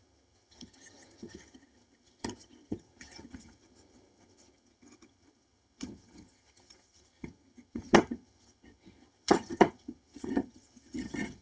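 Irregular clicks, knocks and rubbing as a Triumph TR7 front indicator light cluster is taken apart by hand. The rubber gasket is peeled off the plastic lens, and the metal housing and its wiring are turned over. There are a few louder knocks in the second half.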